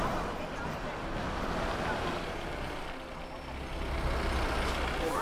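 Road traffic close by: a steady rush of heavy-vehicle noise, such as a bus or truck running past, with a deeper engine rumble building about two thirds of the way in.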